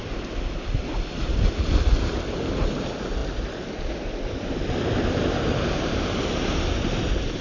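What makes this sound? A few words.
ocean waves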